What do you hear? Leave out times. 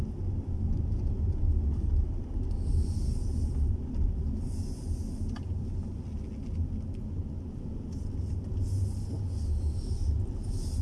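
Road noise inside a moving car: a steady low rumble of engine and tyres.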